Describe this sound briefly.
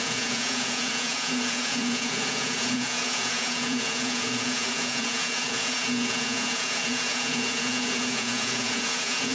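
Rat Rig V-Core 3 3D printer running a high-speed print at very high acceleration: a steady whir of its cooling fans over a hum from the motion system that pulses and shifts as the toolhead darts back and forth.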